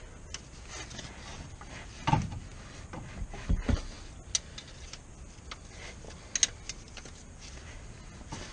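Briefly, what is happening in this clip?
A spanner clinking and clicking against the gearbox bolts of a Land Rover Freelander TD4 during clutch work: scattered sharp metallic taps.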